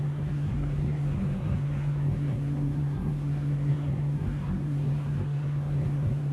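Steady electrical hum, a low buzzing tone with its overtones, over faint hiss and rumble.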